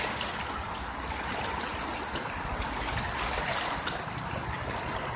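Small river waves lapping and splashing against shoreline rocks, a steady wash with little splashes now and then.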